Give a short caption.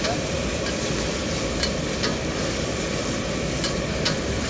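Metal ladle stirring and scraping in a steel wok, with repeated sharp clicks as it knocks the pan, while fried onions and a paste sizzle in hot oil. A steady low rush from the gas wok burner runs underneath.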